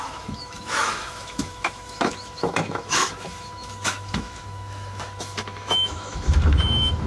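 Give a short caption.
Knocks and clatter of someone moving about the cockpit.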